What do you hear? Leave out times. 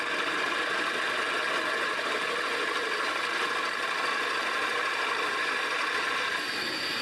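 Metal clicks and taps as a drill bit is fitted and the drill chuck tightened with a chuck key, over a faint steady hum.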